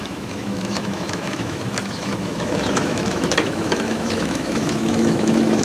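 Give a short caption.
OO gauge model goods train running on the track: a steady electric motor hum with sharp clicks of wheels over the rail joints, growing louder as the train passes close by.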